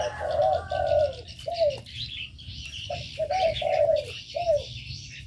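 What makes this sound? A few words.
dove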